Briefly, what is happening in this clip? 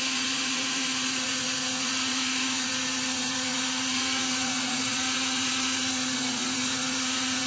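Countertop electric blender running steadily, whipping eggs with sugar into a cake batter: a steady motor hum whose pitch dips slightly a couple of times.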